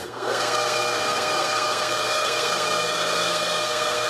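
Bridgeport milling machine's spindle switched on with a click, whining up to speed within about half a second, then running steadily with a countersink in the drill chuck.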